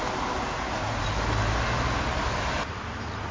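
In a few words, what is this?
train horn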